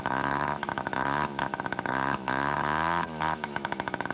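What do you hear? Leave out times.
Babetta 210 moped's 50 cc two-stroke single-cylinder engine running through an Akrapovič silencer, heard close to the exhaust outlet. It idles.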